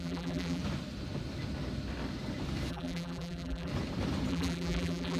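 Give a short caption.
Steady low rumble and rattle of a moving vehicle travelling over a rough, wet, unpaved road surface.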